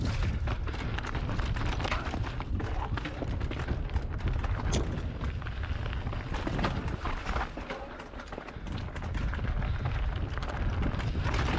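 Wind buffeting a helmet- or bike-mounted GoPro microphone with a heavy rumble, over the rattle and knocks of a Canyon Strive enduro mountain bike descending a rough trail at speed. The clatter eases briefly about two-thirds of the way through.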